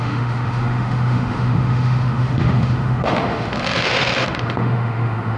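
Fireworks going off: a sharp bang about three seconds in, then a short burst of crackling hiss lasting under a second, with a couple of smaller pops around it.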